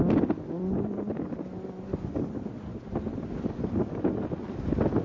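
Rally car engine revving hard as the car pulls away on gravel, its note wavering at first and then holding steady as it fades into the distance. Wind buffets the microphone, and short crackles and rumble follow.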